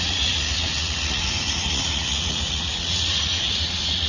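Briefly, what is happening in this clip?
Double-deck Amtrak Superliner passenger cars rolling slowly past on the rails, with a steady low rumble of wheels on track.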